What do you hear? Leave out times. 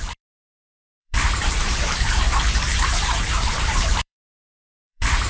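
Light rain pattering steadily, a fine crackling hiss.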